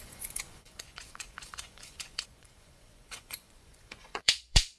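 Light scratching and small clicks of hands and hand tools working a carbon-fibre molding on its aluminium tool, with three louder sharp clicks in the last second as a screwdriver is used on it to work the part free.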